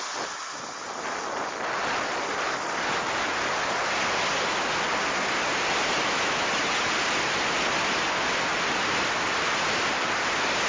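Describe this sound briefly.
Wind rushing over the microphone of a body-worn action camera while snowkiting.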